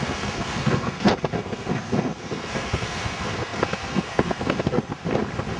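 Wind buffeting the camera microphone in uneven gusts on the open deck of a ship at sea.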